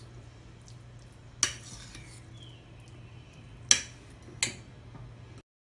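A metal fork stirring and scraping in a stainless steel bowl of guacamole, with three sharp clinks, the loudest a little past three and a half seconds in. The sound cuts off abruptly about five and a half seconds in.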